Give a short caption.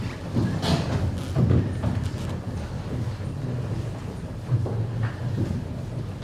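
Footsteps thumping on a raised wooden stage as a group of children walk on and line up, over the murmur and shuffling of a seated audience, with irregular knocks and bumps.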